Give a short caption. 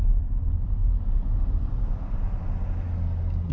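A vehicle driving on the highway, heard from inside: a steady low rumble of engine and road noise.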